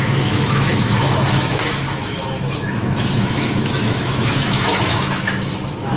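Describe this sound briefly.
Adobo sauce simmering around chicken feet in a pan, a wet bubbling that swells and eases over a steady low hum. A few sharp clicks come from a wooden spatula touching the pan.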